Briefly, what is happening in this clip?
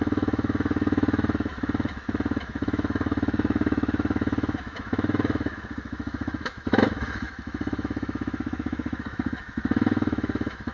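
ATV engine running under throttle on a rough dirt trail, its note dipping briefly again and again as the throttle is eased, with rattling and sharp knocks from the rack and chassis over bumps.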